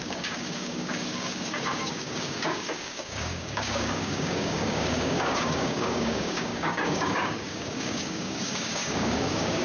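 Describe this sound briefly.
Rear-loading garbage truck with a rotating-drum packer at work.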